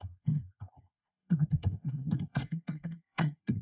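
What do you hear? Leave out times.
Typing on a computer keyboard: quick runs of keystrokes with short pauses between them.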